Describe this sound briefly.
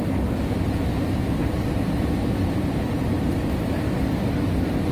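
Steady cabin noise inside a jet airliner descending on approach: a low engine and airflow rumble with a faint steady hum, unchanging throughout.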